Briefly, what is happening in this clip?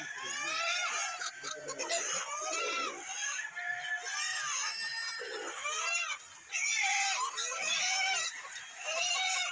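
A crowded flock of hens and roosters clucking and calling without pause, many birds at once, with roosters crowing at times.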